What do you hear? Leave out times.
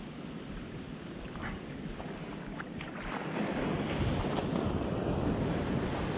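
Small waves breaking and washing up the sand, with wind buffeting the microphone.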